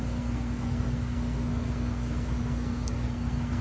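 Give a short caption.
Steady machine hum with one constant low tone over a low rumble.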